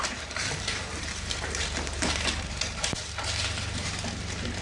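Scrambled eggs sizzling faintly in a small frying pan while being stirred with wooden chopsticks, the sticks scraping against the pan, with one sharp click about two and a half seconds in.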